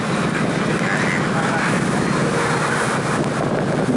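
Steady, fairly quiet outdoor background noise with faint voices.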